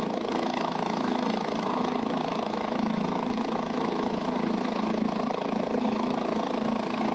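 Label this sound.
helicopter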